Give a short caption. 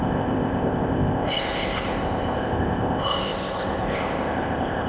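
Wheels of an arriving First TransPennine Express Class 185 diesel unit squealing against the rails on the curve into the platform, in three high ringing bursts over a steady train rumble.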